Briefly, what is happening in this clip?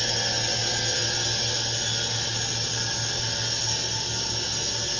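Wet tile saw with a continuous-rim diamond blade running steadily with a high whine, cutting a wafer from a block of plastic-embedded dinosaur bone under a stream of cooling water.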